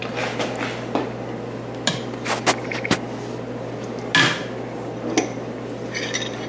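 Utensils clinking and tapping against ceramic bowls as pasta is served: a few scattered sharp clicks, the loudest about four seconds in.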